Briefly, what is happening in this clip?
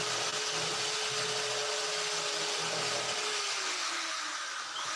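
Electric power tool running steadily with a motor whine.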